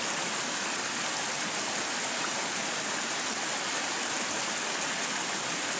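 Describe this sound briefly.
A stream's running water rushing steadily.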